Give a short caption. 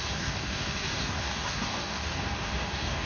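Freight train cars (boxcars, a tank car, covered hoppers and trailers on flatcars) rolling past: a steady noise of steel wheels running on the rails and the cars rattling.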